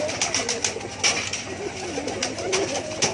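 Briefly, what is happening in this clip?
A flock of domestic pigeons cooing continuously as they feed, the coos overlapping into a steady warble, with occasional sharp taps scattered through it.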